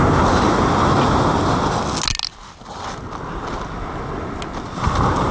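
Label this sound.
waves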